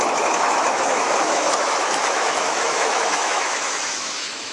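A Gauge 1 model goods train running past close by, its wagon wheels clicking over the rail joints in a rushing clatter that swells as it arrives and fades away near the end.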